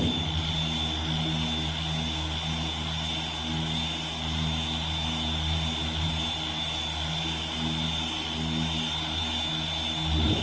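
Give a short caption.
Dual-action (DA) sander with an 80-grit disc running steadily against the Nova's sheet-steel body panel, sanding off surface rust: a constant high whine over a low hum, swelling now and then as it is pressed harder.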